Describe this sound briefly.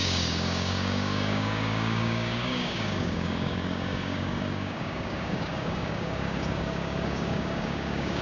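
Honda CB150 motorbike running at cruising speed in traffic, engine hum mixed with wind and road noise at the rider's helmet.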